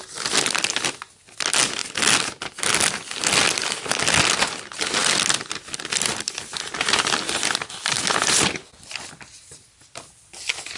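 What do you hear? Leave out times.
Plastic poly mailer crinkling as hands handle it and rip it open along its edge in several tearing strokes.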